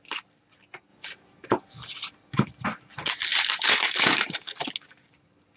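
Hands flipping through a stack of trading cards: scattered soft clicks and slides of card on card, with a denser run of sliding and rustling from about three to four and a half seconds in.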